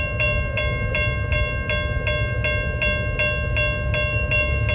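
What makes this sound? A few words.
crossing bell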